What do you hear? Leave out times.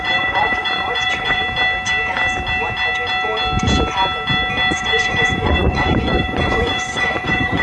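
Metra bilevel commuter train arriving at a station.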